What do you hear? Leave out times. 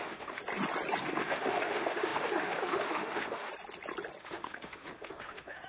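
A hand splashing and swishing water in a plastic tub while washing a plastic toy.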